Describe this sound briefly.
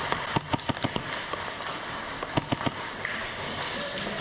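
Airsoft gunfire in a large indoor hall: rapid runs of sharp snaps from BB guns firing, with BBs striking wooden and fabric barricades, over a steady hiss.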